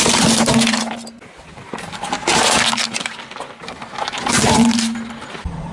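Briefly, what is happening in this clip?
Car tyre rolling slowly over small plastic toys and Play-Doh tubs on asphalt, crushing them in a run of separate cracks, crunches and pops of breaking plastic, with gritty crackling as the tread presses the pieces into the ground.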